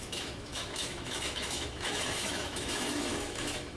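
A bag being handled and packed: quiet rustling with quick runs of small clicks, in uneven bursts.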